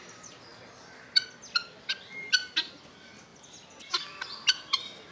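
Helmeted guineafowl giving short, sharp calls, a string of single calls from about one and a half seconds in and a denser flurry of them near the end.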